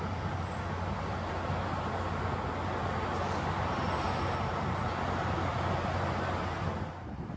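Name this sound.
passenger train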